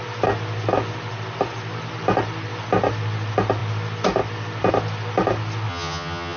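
Flat paintbrush dabbing and stroking decoupage medium onto a thin paper print laid on a tray, each stroke a short tap, roughly one every half second to second, some doubled.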